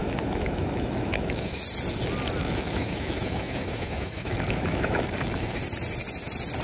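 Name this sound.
fishing reel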